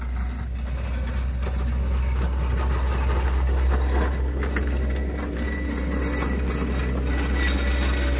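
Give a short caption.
Caterpillar 906 compact wheel loader's diesel engine running steadily as it works a Metal Pless snow pusher.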